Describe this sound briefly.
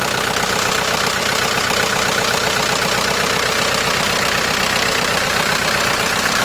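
Kubota L5018 tractor's diesel engine idling steadily.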